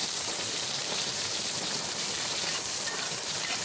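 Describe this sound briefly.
Food sizzling in a hot pan, with scattered clicks and knocks of cooking utensils against it.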